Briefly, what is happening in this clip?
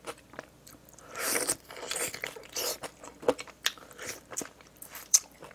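Close-miked eating.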